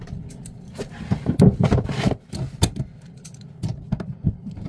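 Metal hand tools clinking and clicking: pliers being set on the chrome angle stop valve under a toilet, a scatter of short, sharp metallic clicks with a louder knock about a second in.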